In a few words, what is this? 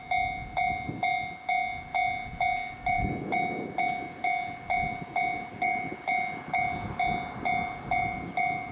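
level crossing bell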